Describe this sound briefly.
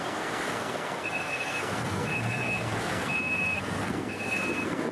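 Floodwater rushing along a street after torrential rain, a loud steady rush.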